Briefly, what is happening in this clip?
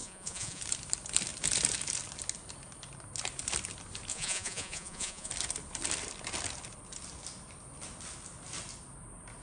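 Crinkling plastic packaging as plastic model-kit sprues are handled: irregular crackles with a few sharper clicks.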